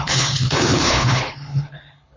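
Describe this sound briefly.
Hard plastic toy guns clattering and clicking as they are handled and shifted on a tabletop: a string of short knocks and clicks with a few longer rattles.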